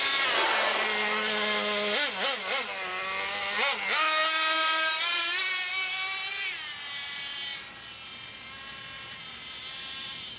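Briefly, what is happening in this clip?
Nitro-powered Traxxas Jato RC truck's small glow engine screaming at high revs, rising and falling in pitch as it accelerates and brakes.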